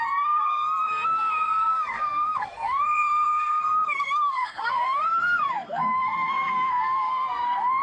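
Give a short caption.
A group of riders screaming together in long, high-pitched overlapping screams as they speed down a water slide.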